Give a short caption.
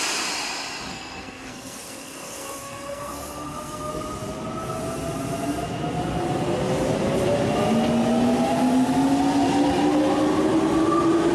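Tobu 20050-series electric commuter train pulling away from the platform and accelerating past.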